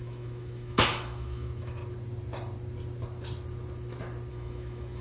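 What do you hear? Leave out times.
Plastic snap-fit clips of a Lenovo IdeaPad 310's palm rest popping loose as a thin pry tool works along the front seam of the case. There are four sharp snaps.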